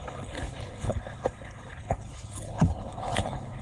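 Handling noise from a phone being moved and propped in place: scattered small knocks and rustles, with one sharp knock near three seconds in.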